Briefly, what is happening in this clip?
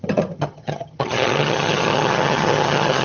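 A few light knocks and clicks.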